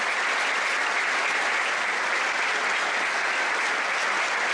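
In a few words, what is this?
applause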